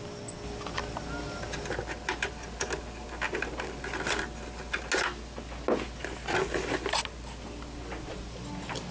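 Scattered knocks and clicks of a mounting plate and tools being handled at a wall during the fastening of a wall bracket, over a steady low hum.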